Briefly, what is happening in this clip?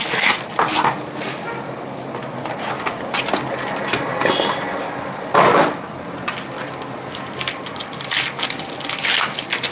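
Hands handling a trading-card hobby box and its packaging: scattered clicks, taps and rustles of cardboard and wrapper.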